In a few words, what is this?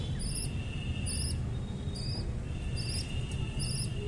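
chirps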